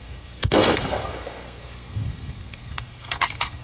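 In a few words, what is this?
rifle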